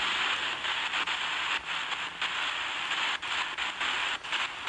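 Steady radio-like static hiss from a ghost-hunting device, cutting out briefly again and again, with scattered clicks.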